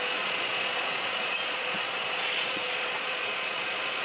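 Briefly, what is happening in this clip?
A 2B 18-litre wet-and-dry shop vacuum running with a steady whine as its nozzle sucks up sawdust and debris from a workshop floor.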